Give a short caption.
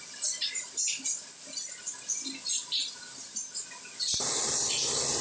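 Water with scattered small drips and ticks.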